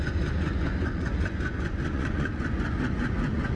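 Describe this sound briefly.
Indian Railways diesel-hauled express train running through without stopping. The engine rumble builds as the locomotive goes by, with the rapid clatter of coach wheels over rail joints.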